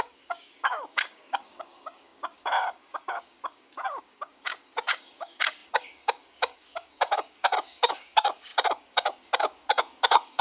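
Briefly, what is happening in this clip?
Caged chukar partridge calling.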